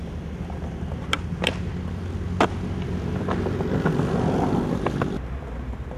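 Skateboard wheels rolling over concrete with a steady rumble that grows louder in the middle, broken by sharp wooden clacks of the board: two close together about a second in, another a second later, and one near the end.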